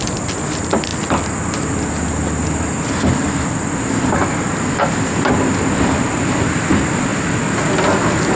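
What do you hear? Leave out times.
Scattered knocks and clicks of a plastic kayak being handled and slid off a car's roof rack, over a steady high insect buzz.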